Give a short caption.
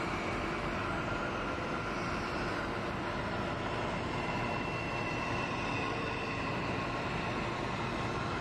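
Bandsaw running and cutting through a thick wooden leg blank: a steady machine whine mixed with the hiss of the blade in the wood.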